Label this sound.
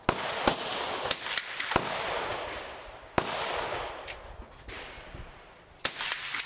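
rifle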